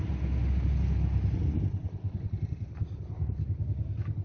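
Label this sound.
vehicle engine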